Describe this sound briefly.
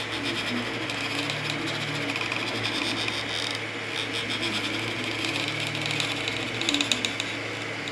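FDM 3D printer printing: its stepper motors give short low tones that change pitch with each move, over the steady whir and hiss of its cooling fans, with a few light clicks.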